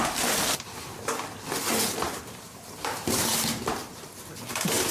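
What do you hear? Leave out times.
A dog tearing into a cardboard box and its printed paper packaging: irregular ripping and crinkling of cardboard and paper.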